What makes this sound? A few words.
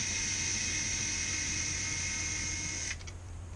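electric screwdriver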